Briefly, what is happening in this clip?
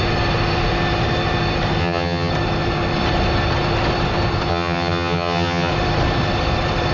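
A John Deere tractor running steadily under load while pulling a PTO-driven manure spreader, with a constant machine whine over the engine rumble.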